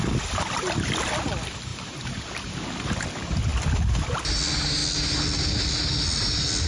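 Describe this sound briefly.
Wind buffeting the microphone over rippling lake water, in uneven low gusts.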